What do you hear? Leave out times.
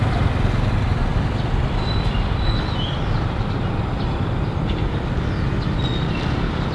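Airbus A330-300 freighter's Rolls-Royce Trent 700 jet engines at takeoff power during the takeoff roll: a steady low rumble.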